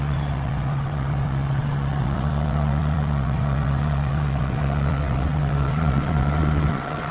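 Motor scooter engine running steadily while riding along, a low hum with a faint wind rush. The engine note drops and thins near the end.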